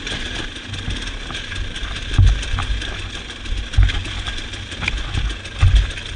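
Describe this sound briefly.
Dirt bike rolling slowly down a rough, rutted trail with its engine running low, a steady hum under a series of thumps and knocks from the bike going over bumps.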